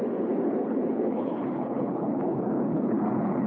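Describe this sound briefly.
Steady rushing jet noise of an F-111 in flight, its two TF30 turbofans, picked up on the crew's cockpit recording during a terrain-following descent. The noise stays even throughout.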